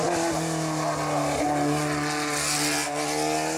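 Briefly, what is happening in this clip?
Historic open-wheel single-seater race car's engine running hard up a wet hillclimb road.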